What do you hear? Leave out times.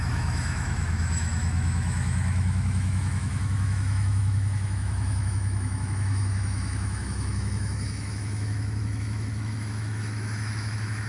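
Rapid wheel clicking of a moving train heard from on board.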